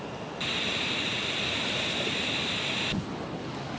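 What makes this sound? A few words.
hiss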